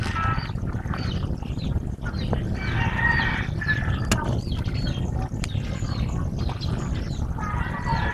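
Roosters crowing, with two longer crows about three seconds in and near the end, amid many short chirps of small birds over a steady low rumble.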